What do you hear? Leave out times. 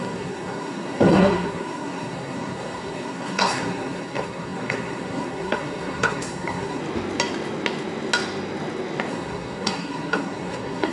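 Chicken simmering in a little water in a frying pan, a steady sizzling hiss.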